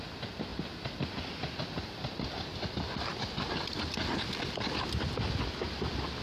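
Horse hooves on an arena's sand surface: a steady rhythm of soft thuds and clicks, loudest through the middle.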